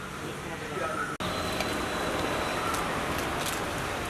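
Street ambience: a steady wash of traffic noise with faint voices in it. It is broken by an abrupt cut about one and a half seconds in.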